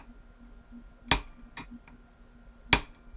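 Two hammer blows on a hand impact driver, about a second and a half apart, each followed by a lighter click, breaking loose stubborn screws on the jet cover plate of a 38 mm Mikuni watercraft carburetor.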